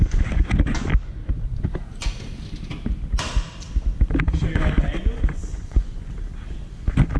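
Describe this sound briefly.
Knocks and thumps from a fire engine's metal diamond-plate bumper compartment lid being handled.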